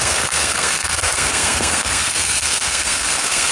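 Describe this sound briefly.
Light rain falling on the forest canopy: a steady soft hiss with scattered drops ticking at irregular moments.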